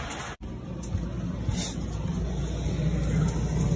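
Low, steady hum of a motorhome's freshly cleaned and reinstalled basement air-conditioning unit running. It drops out abruptly for an instant about half a second in, then continues, growing slightly louder toward the end.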